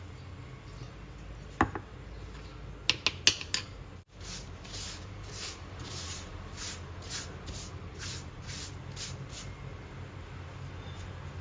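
A cloth wiping a wooden cutting board in quick rubbing strokes, about two or three a second, for some five seconds. Before it come a few light knocks, a wooden spoon handled on the board, all over a steady low rumble.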